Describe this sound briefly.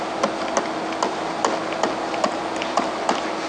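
Stylus tapping and clicking on a tablet screen during handwriting.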